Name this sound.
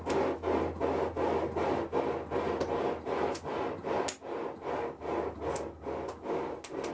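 forge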